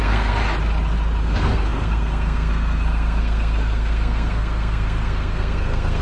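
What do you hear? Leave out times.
Boat engine idling with a steady low rumble.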